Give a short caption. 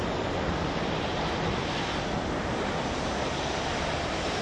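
Airbus A321-231's IAE V2500 turbofan engines running as the airliner rolls down the runway after touchdown.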